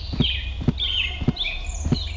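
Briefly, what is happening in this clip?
Fairly faint birds chirping in short falling notes, one after another, over a steady low hum.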